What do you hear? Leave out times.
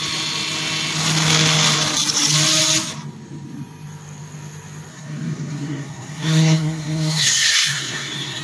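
Automatic screw-installing machine working on an aluminium floor-squeegee profile.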